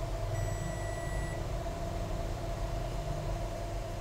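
Steady low electrical hum from repair-bench equipment, with faint background hiss. A faint high tone sounds for about a second shortly after the start.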